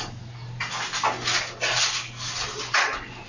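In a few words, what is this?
sliding door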